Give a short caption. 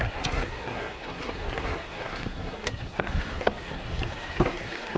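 Mountain bike riding a forest trail.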